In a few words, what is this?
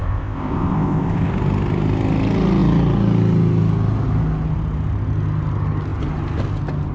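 vehicle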